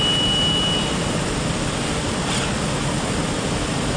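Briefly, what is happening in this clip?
A cordless drill driving a screw into a solid-wood chair frame.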